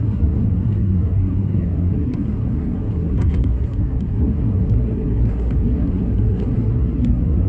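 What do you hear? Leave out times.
Airbus A320 cabin noise through a landing.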